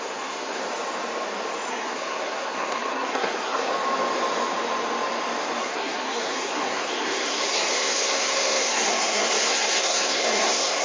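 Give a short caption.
N700-series Shinkansen train pulling out of the platform and gathering speed. Its traction motors give a whine that slowly rises in pitch over the steady rush and rumble of the passing cars, with some sharper clacks from the wheels now and then.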